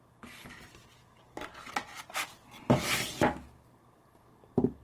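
Plastic DVD case and its cardboard slipcover being handled: several short rubs and scrapes, with a longer sliding rub about three seconds in, and a brief knock near the end.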